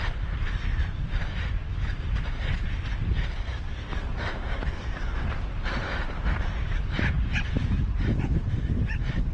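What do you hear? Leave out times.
Wind buffeting the microphone in a steady low rumble, with a runner's footsteps crunching on a dirt path.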